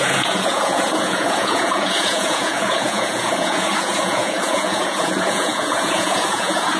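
Small forest stream running steadily over stones.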